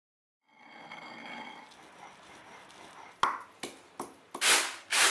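Stone pestle pounding in a stone mortar: three sharp knocks about a third of a second apart, then two louder, longer, harsh crushing strokes. A soft ringing tone sounds before the knocks.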